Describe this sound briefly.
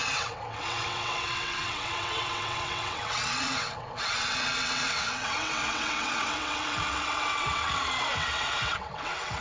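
Electric motors of a Huina RC excavator whining as the arm and bucket move, the pitch shifting with each move and cutting out briefly between moves.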